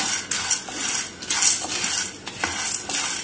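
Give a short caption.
A spatula stirring dry chana dal in an empty pan.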